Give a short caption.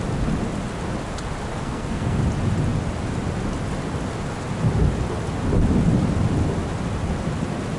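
Thunderstorm: steady heavy rain with low rolls of thunder.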